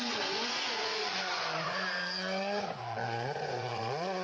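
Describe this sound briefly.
A rally car's engine at high revs as the car comes up through a hairpin.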